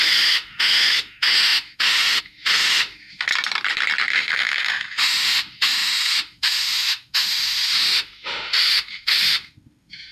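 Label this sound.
aerosol spray can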